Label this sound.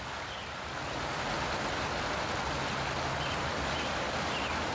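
creek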